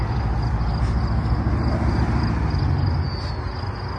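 Steady high chirring of insects over a low outdoor rumble.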